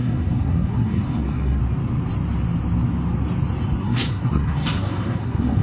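Soft crinkling rustles of foil insulation under a cat's paws, coming about once a second with a couple of sharper crackles near the end, over a steady low rumble.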